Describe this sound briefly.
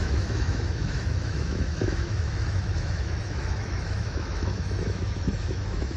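CSX freight train's container flatcars rolling past: a steady, heavy rumble of steel wheels on the rails.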